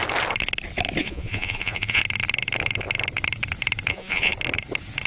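Bicycle rolling over paving tiles, its front basket and frame rattling with a dense run of clicks, over the rumble of wind on the microphone.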